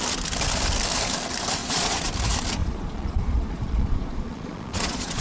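Aluminium foil crinkling and rustling as it is folded into a pouch around fish, with a quieter, duller stretch about two and a half seconds in before the crinkling resumes.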